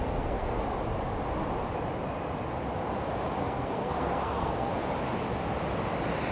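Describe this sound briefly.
Steady city street traffic noise with a low rumble, picked up from a moving bicycle.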